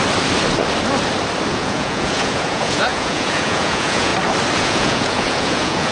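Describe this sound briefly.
Whitewater rapids rushing loudly and steadily around a kayak running a continuous, rocky river rapid.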